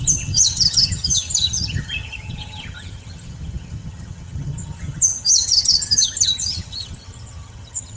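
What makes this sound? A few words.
songbird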